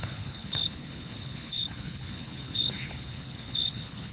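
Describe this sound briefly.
Night insect chorus: crickets and other insects trilling without pause.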